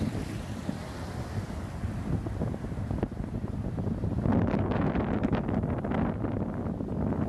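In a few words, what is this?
ocean surf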